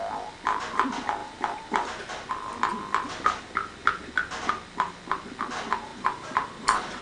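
Amis mouth harp played in a quick, even rhythm of twangs, about three a second. The note of each twang shifts slightly as the player's mouth reshapes the tone, with one sharper click about seven seconds in.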